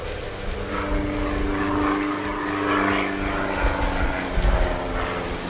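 A steady engine drone holding several even pitches, swelling slightly around the middle.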